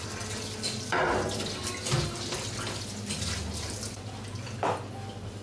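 Kitchen tap running into a stainless-steel sink while things are rinsed by hand, with a few short clatters and splashes along the way.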